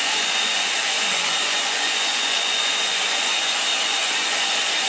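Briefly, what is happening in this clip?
Handheld hair dryer blowing steadily at close range: an even, loud rush of air with a faint high whine.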